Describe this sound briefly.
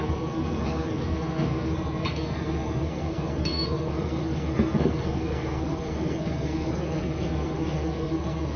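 A steady hum of kitchen machinery, several constant tones over a low rumble.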